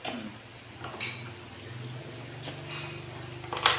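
A utensil clicks sharply against a ceramic bowl, followed by a few lighter clicks of chopsticks and spoons and eating noises. From about one and a half seconds in, a low steady hum lasts about two seconds and stops just before the end.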